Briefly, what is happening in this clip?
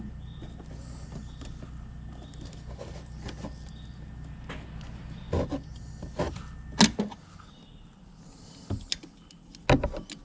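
Hand work on an ATV's plastic body panel and air-intake hoses: scattered clicks, taps and knocks of plastic, rubber and a screwdriver.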